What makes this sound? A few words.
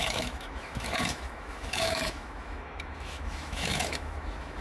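scoop scraping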